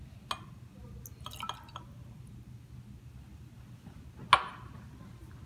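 Glass laboratory beakers being handled as a slurry is poured from one into another, with small glass clinks and a light trickle of liquid. A sharp knock just under four and a half seconds in, the loudest sound, is a glass beaker being set down on the benchtop. A low steady hum runs underneath.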